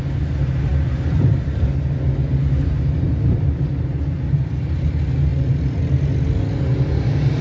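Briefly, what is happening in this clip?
Steady engine and tyre-on-road noise of a car driving along a city street.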